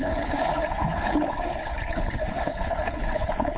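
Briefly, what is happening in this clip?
Underwater sound of a swimming pool picked up by a submerged camera: a steady muffled rush and low rumble of the water, with the churning of a swimmer's arm strokes and kicks passing close by.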